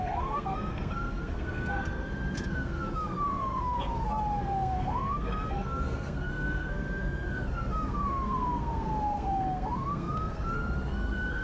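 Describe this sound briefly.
Emergency vehicle siren on a slow wail.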